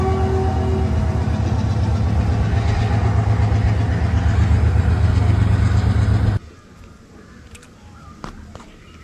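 Train on the Nine Arches Bridge sounding its horn once, a single held note that fades over about a second and a half, over the steady low rumble of the train running. The sound cuts off suddenly about six seconds in.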